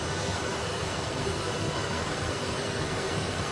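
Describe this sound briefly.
Steady cockpit noise of an Airbus A320 full flight simulator on final approach, made up of the simulated airflow and engine sound with the landing gear and flaps extended.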